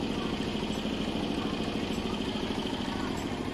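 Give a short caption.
Engine running steadily close by, a fast, even chugging with a steady high whine above it.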